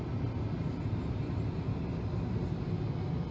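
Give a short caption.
Steady in-flight cabin noise of an Airbus A380 airliner: a continuous low rush of airflow and engines, with two very brief dropouts.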